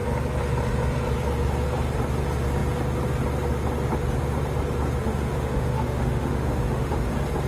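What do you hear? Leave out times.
Komatsu D53P bulldozer's diesel engine running steadily under a constant load, with a steady whine.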